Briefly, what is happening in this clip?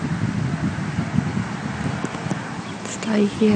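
Muffled hoofbeats of a pony trotting on a sand arena, growing louder as it passes nearer the microphone.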